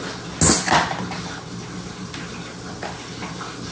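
Two sharp knocks in quick succession, under a second in, then faint room tone.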